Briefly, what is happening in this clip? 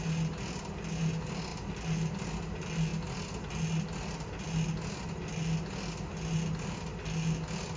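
Stanko 7A420 vertical slotting machine running with its table cross travel under power feed.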